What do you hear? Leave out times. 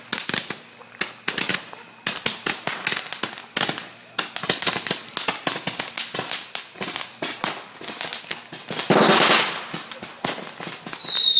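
Consumer fireworks going off at close range.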